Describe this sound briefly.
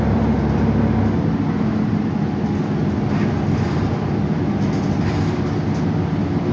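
Cabin sound of a 2015 Gillig 29-foot hybrid bus under way: its Cummins ISB6.7 diesel and Allison H 40 EP hybrid drive running steadily over road noise.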